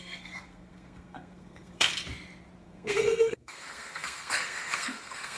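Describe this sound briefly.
A few sharp taps and paper rustles as a cat paws at papers and a sticky note on a tabletop.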